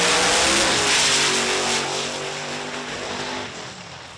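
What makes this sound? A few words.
drag car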